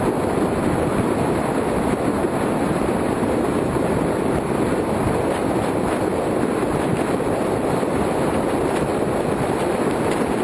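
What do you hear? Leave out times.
Steady wind rush and road noise over a camera mounted on a Kawasaki ZX-6R sport bike riding at speed, with the bike's inline-four engine running underneath.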